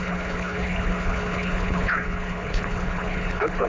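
Steady electrical hum with faint hiss, with a single click near the end of the third second and a brief voice near the end.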